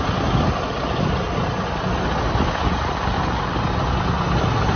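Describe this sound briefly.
Freightliner Cascadia's diesel engine idling steadily.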